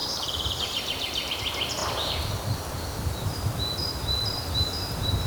Morasko, Poligonowa Road - forest regularities
when listened to carefully despite the first impression of chaotic sound structure turns out to be rather organized. most birds sing in regular intervals.